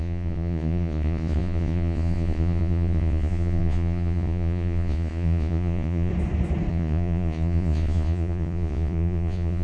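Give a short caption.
Passenger train running at speed, heard from inside the carriage: a steady low rumble of wheels on the track.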